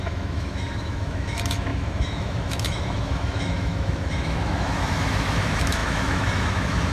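Amtrak Pennsylvanian passenger train approaching behind its diesel locomotive: a steady low engine rumble that slowly grows louder, with wheel and rail noise swelling from about four and a half seconds in. A few faint clicks sound over it.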